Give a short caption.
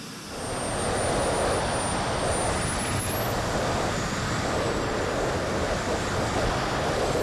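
Model jet's miniature gas-turbine engine heard through an onboard camera: a high whine that rises and falls with the throttle over heavy rushing wind.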